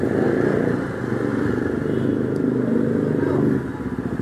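Motorcycle engine running at low road speed. Near the end the sound drops and turns into a choppier, pulsing beat.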